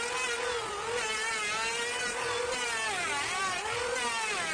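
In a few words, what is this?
power planer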